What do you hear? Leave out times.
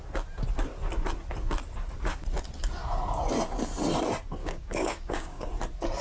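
Close-miked chewing of a mouthful of mixed seeds.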